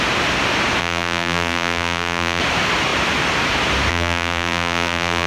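A steady, even hiss with no separate strokes standing out.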